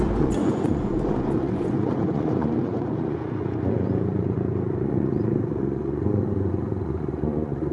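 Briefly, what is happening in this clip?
Motor vehicle engine running steadily while driving along a road, with road and wind noise.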